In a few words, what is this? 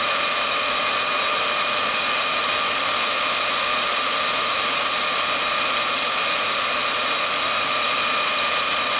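metal lathe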